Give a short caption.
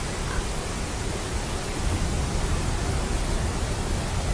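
A young bird calling repeatedly from out of sight.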